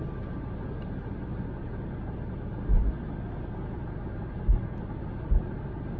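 Steady tyre and road noise of a car cruising on a concrete highway, broken by four short low thumps.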